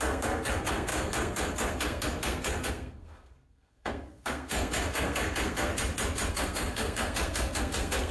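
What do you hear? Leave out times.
A body hammer striking the sheet-steel lower body panel of a 1967 GMC van in rapid runs of blows with short pauses between them. This is hammer welding: fresh TIG weld seams are being crushed flat and planished while they are still hot.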